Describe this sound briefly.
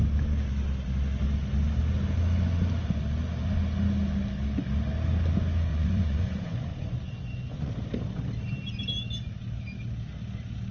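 A vehicle winch motor runs under load with a steady low hum, over an idling 4WD engine.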